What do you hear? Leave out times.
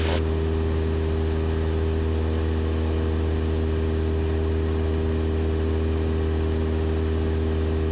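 Cessna 172 Skyhawk's piston engine and propeller droning steadily in cruise, heard from inside the cabin.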